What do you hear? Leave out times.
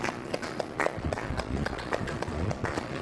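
Scattered claps and sharp taps, irregular and uneven, over the low noise of a gathered crowd moving about.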